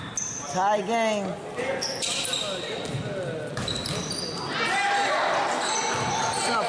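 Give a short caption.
Basketball game on a hardwood gym floor: the ball bouncing as it is dribbled, sneakers squeaking in quick short squeals, and players' indistinct shouts, all in the reverberant space of a large gym.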